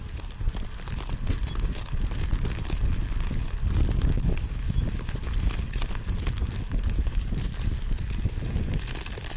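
Mountain bike riding over frozen snow, heard through a camera mounted on the bike: a continuous low rumble and rattle with dense crunching clicks. It drops off suddenly near the end.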